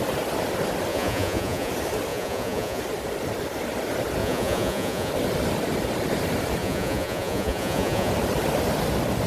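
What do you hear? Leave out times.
Sea surf breaking and crashing over rocks: a continuous rush of foaming water that swells and eases with each incoming wave.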